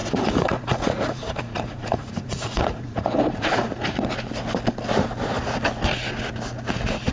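Irregular light taps, clicks and rustles of fingers flipping through tabbed cardstock dividers in a handmade card box, handled close to the microphone, over a steady low hum.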